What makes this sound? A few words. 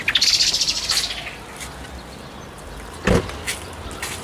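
bird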